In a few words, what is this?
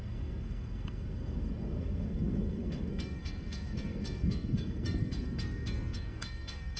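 thunderstorm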